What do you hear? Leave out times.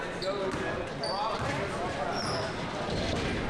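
A basketball being dribbled and bouncing on a hardwood gym floor, with players' and spectators' voices echoing in the large gym.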